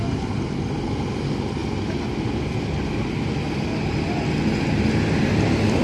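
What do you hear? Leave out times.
Bus engines and road traffic.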